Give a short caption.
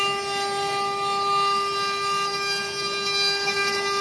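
CNC router spindle running at high speed with a steady whine while its bit carves a wooden baluster turning on the machine's rotary axis.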